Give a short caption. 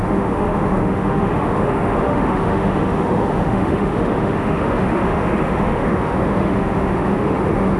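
Car driving at expressway speed: steady tyre and road noise with a low, even hum.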